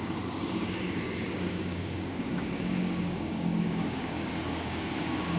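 Class 158 diesel multiple unit passing through the station: a steady diesel engine drone that swells slightly about halfway through.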